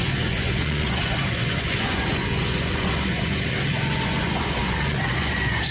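Steady low rumbling background noise, with a brief high hiss about five and a half seconds in.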